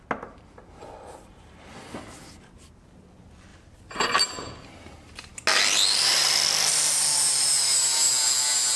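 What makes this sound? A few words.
hammer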